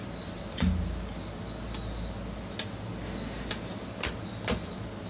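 A stack of baseball cards being flipped through by hand: about five faint, sharp clicks as card edges snap past one another, the loudest about a second in.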